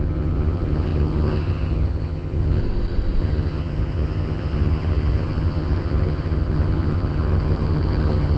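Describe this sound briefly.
Wind rushing and rumbling on the microphone of a Honda automatic scooter riding at road speed, with the scooter's engine underneath.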